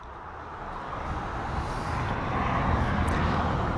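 A passing motor vehicle: a steady rushing noise with a low rumble, growing gradually louder throughout.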